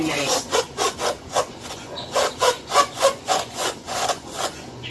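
Hand tool work in a car's engine bay: a quick run of short rasping strokes, about four a second, stopping near the end.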